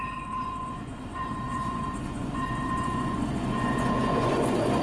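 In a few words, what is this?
train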